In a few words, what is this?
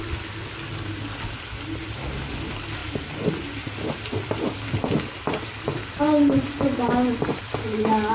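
frying meat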